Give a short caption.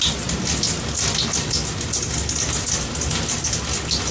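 Water trickling and splashing: a rapid, irregular patter of small drops, over a faint steady low hum.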